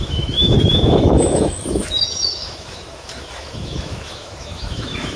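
Wind buffeting the microphone in gusts, loudest about half a second in and then easing, with small birds chirping in short high calls.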